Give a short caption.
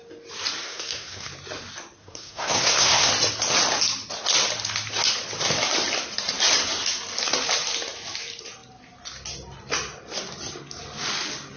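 Close-up chewing and biting of a shawarma wrap.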